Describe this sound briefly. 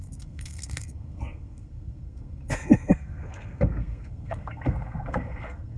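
Handling noises aboard a kayak: small knocks and rattles of gear against the hull over a low steady rumble of wind and water.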